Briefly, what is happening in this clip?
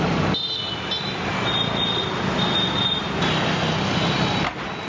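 Road traffic at a city junction: cars, motorbikes and a truck driving past, with short vehicle horn toots sounding now and then.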